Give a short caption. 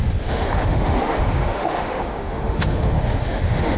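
Small sea waves washing and splashing against the shore, swelling louder a few times, with wind rumbling on the microphone and a few sharp clicks.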